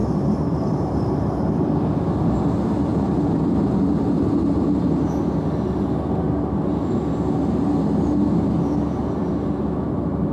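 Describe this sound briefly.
Class 150 'Sprinter' diesel multiple unit heard from inside the carriage: the steady running noise of its diesel engine and wheels on the rails.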